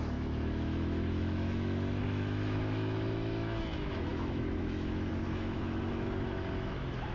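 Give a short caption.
Honda Super Cub C125's single-cylinder four-stroke engine running under way.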